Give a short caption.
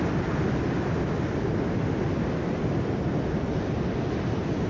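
Wind blowing across the microphone mixed with ocean surf breaking on the shore: a steady, loud low rush without let-up.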